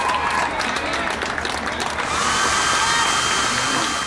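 Applause for about the first two seconds, giving way to a handheld hair dryer running with a steady whine and hiss.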